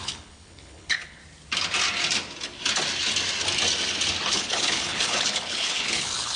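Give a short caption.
Die-cast toy cars rolling and rattling down the plastic ramps of a toy parking garage, with sharp clicks as wheels and bodies knock against the track and barriers.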